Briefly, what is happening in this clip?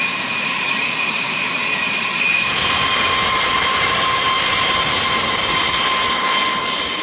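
Jet turbine engine spooling up.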